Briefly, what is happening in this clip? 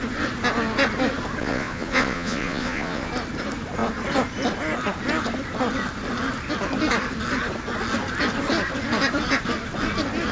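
Large flock of domestic ducks and geese quacking and honking continuously, many calls overlapping into a steady chorus.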